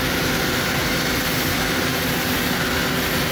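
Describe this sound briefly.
Steady mechanical hum of a powered-up CNC lathe installation.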